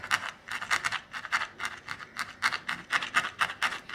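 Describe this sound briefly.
Felting needle stabbing repeatedly through wool roving into a foam pad.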